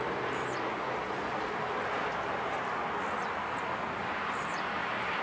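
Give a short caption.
FedEx Boeing 767-300F's twin turbofan engines on final approach.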